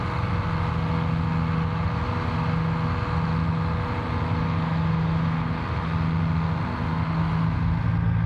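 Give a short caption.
Tandem tractor engines running steadily.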